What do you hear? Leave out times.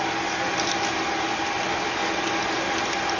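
HMT L22TP turret lathe drilling: the spindle turns the chucked workpiece while a twist drill in the turret feeds in under a flood of splashing coolant.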